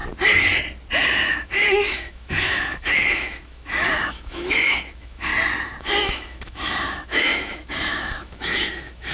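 A young woman sobbing in quick, gasping breaths, about two a second, with a whimpering voice on some of them: distressed crying.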